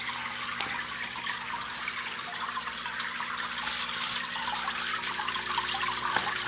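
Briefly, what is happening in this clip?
Water running down the mirror face of a marble and slate wall fountain and trickling into its pebble-filled trough, a steady trickle with a steady low hum underneath.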